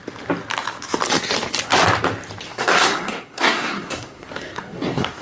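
Clear plastic shrink wrap crinkling as it is torn and peeled off a toy capsule ball, in a run of uneven bursts, the loudest about one and a half and two and a half seconds in.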